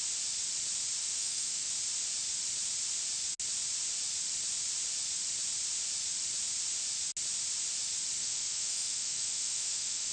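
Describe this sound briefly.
Steady hiss of high-pressure water spray as in a car wash rinse.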